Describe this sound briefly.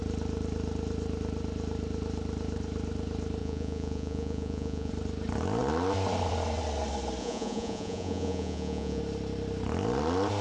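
Suzuki Alto Works' three-cylinder turbo engine through a Monster Sport SP-X stainless aftermarket muffler, idling steadily.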